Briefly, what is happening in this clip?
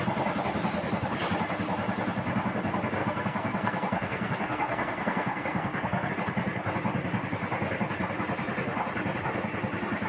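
Indian Railways express train running at speed, heard from aboard the coach: a steady noise of the wheels on the rails and the coach rattling.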